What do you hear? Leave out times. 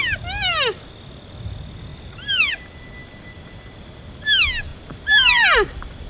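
Cow elk mews and chirps: about twenty short, high calls, each sliding down in pitch, coming singly and in quick runs of two or three.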